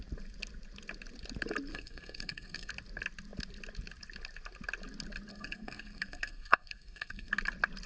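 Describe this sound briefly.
Sound recorded underwater: a steady wash of water noise with a dense, irregular crackle of small clicks running throughout.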